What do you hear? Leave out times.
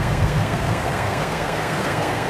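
Heavy rain falling steadily on the leaves of a pomegranate tree, an even hiss of drops.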